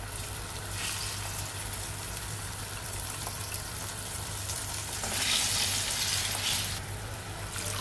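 Curry base of oil, tomato and tamarind water sizzling in a hot clay pot as ground coconut paste is scraped in with a spatula. The sizzle swells for a second or two about five seconds in.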